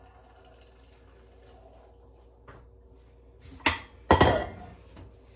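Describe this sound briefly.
Kitchen clatter of dishes and utensils being handled on a countertop: scattered knocks and clinks.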